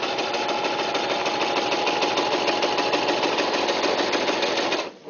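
Toyota Super Jeans J34 sewing machine running at a steady, fast speed, the needle mechanism clattering in a rapid even rhythm as it stitches two layers of thin leather. It stops abruptly about four and a half seconds in.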